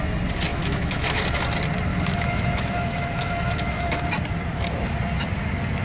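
Crackling and clicking of a phone's microphone being handled and brushed, a dense run of it from about half a second in, over a steady low rumble inside a vehicle.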